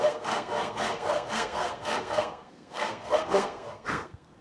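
Dovetail saw cutting the pins of a half-blind dovetail by hand, taking light back-and-forth strokes, about four a second, along a knife line. The strokes pause briefly a little past halfway, resume, and stop near the end.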